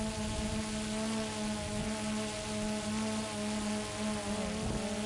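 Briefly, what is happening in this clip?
DJI Phantom 2 quadcopter's electric motors and propellers buzzing steadily, picked up close by the GoPro slung beneath it, the pitch wavering slightly as the motors adjust speed in slow flight.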